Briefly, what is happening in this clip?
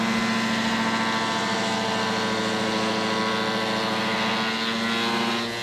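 Banana fibre extraction machine running steadily.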